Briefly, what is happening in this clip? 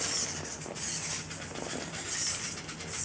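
Servo-driven quadruped robot dog walking on carpet.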